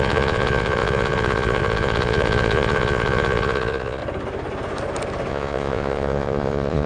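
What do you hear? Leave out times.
Yamaha YD25 boat's engine running steadily.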